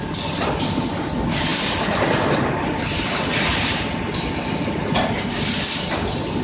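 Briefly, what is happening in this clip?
Six-cavity PET stretch blow molding machine running.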